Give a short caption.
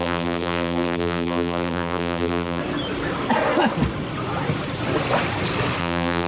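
Rockfall debris pouring down a cliff into a lake: a steady rushing, trickling noise like running water.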